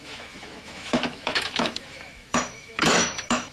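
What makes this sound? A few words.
handling clatter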